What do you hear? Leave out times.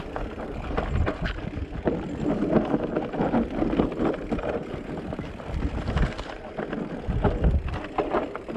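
Giant Reign E+ electric mountain bike ridden over a dirt forest trail: tyres rolling over dirt and leaves, with irregular knocks and rattles from the bike over bumps and wind on the microphone.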